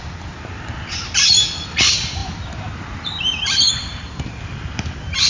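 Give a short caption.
Birds calling outdoors.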